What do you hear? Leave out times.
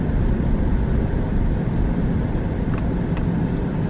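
Airbus A380 cabin noise heard from a window seat over the wing during taxi: a steady low rumble and hum from the Rolls-Royce Trent 900 engines at taxi power, with a couple of faint ticks.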